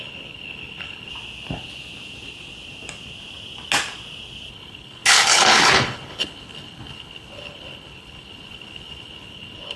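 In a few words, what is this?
wallet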